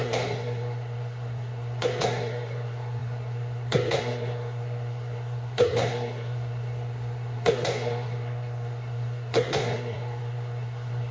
Transfer Room Pump (Loud, Clicky, Reverb, Noisy, Heavy)
A short recording of a pump at a water treatment plant. Kind of a cool, loud, regular popping sound (albeit noisy). Recorded on an iphone mic with the Rode Reporter app. Recordings are close, medium, and far distance.
ambience, chunk, click, field-recording, hum, industrial, machine, machinery, mechanical, noise, pop, pump, reverb